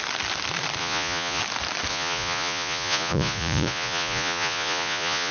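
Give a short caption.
Steady rain falling, an even hiss, with a few sharp knocks.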